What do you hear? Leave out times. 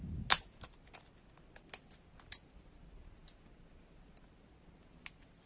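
Scissors snipping through a cardboard-and-plastic blister pack, mixed with crinkling and clicking of the stiff plastic as a microSD card is freed from it. The snips and clicks come irregularly.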